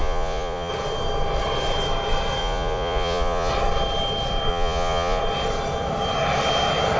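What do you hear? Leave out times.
Aircraft engines running steadily: a held whine of two steady tones over a low rumble, swelling and easing in loudness several times.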